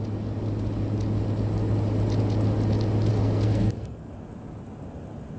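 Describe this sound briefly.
Road and engine noise heard inside a vehicle cruising on a highway: a steady drone with a strong low hum that grows louder.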